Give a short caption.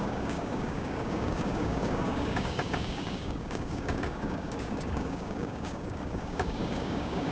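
Rain-and-boat ambience: a steady low rumble with a rain-like hiss over it, broken by occasional small clicks or drips.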